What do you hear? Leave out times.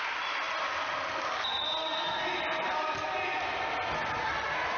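Volleyball rally in a gymnasium: the ball is struck repeatedly with sharp slaps and thuds, under steady shouting and calling from players and spectators.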